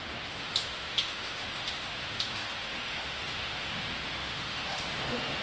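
Steady rain, a continuous even hiss, with a few sharp drops hitting close by in the first half.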